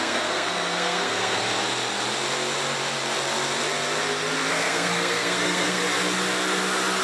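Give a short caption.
Four-wheel-drive pulling truck's engine running loud at high revs under load for a sustained pull, its pitch rising and dipping several times.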